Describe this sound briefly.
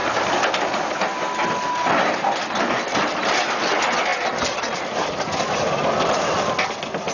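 Tracked self-propelled howitzer running, its engine carrying a steady high whine, with its tracks grinding and clattering against the lowboy trailer's steel deck as the vehicle tips off the side and overturns.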